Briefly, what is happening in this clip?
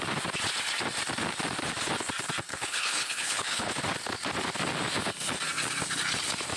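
Compressed-air blow gun blasting a freshly washed motorcycle cylinder head.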